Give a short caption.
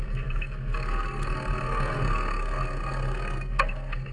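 Wind rumbling over the microphone of a handlebar-mounted action camera on a mountain bike riding a dirt track, mixed with the rolling noise of knobby tyres.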